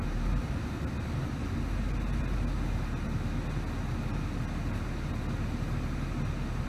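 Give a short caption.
A car's engine and tyres, a steady low rumble heard from inside the cabin through a windscreen-mounted dash cam as the car moves slowly.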